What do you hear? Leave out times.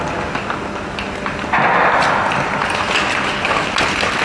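Indistinct voices at the rink.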